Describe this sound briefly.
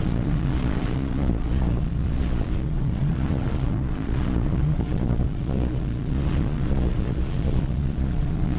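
A boat's engine running with a steady low hum, under heavy wind buffeting the microphone and the wash of waves.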